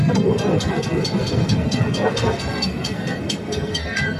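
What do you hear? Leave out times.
Freight train of intermodal well cars rolling past at speed: a steady rumble of steel wheels on rail, with rapid, even clicking and a few thin high tones.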